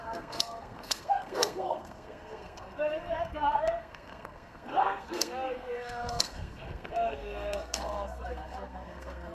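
Indistinct talking from several people, with a few sharp clicks scattered through it.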